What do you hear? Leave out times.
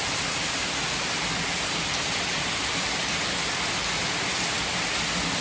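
Heavy rain pouring down onto an asphalt car park, a steady, dense hiss that neither builds nor eases.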